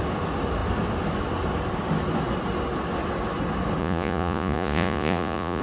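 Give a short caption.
Steady running noise heard inside the cab of a Tobu 8000-series electric train rolling slowly along a station platform.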